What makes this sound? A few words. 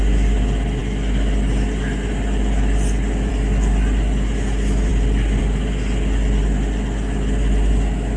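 background rumble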